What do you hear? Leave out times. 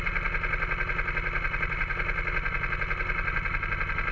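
Go-kart engine idling steadily right next to the microphone.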